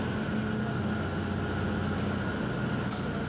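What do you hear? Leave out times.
Excavator engine and hydraulic system running steadily under load, a low hum with a thin steady whine, as an ULTRA 2000 wedge-type hydraulic rock splitter works in a drilled hole in rock.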